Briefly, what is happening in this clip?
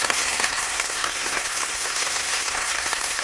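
Baby bok choy searing face down in hot oil in a skillet on high heat: a steady sizzle with fine crackling.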